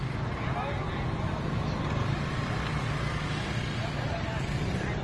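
Street noise: a steady low rumble of motorbike and traffic engines under the scattered chatter of a crowd.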